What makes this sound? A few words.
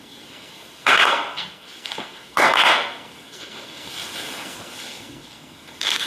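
hand claps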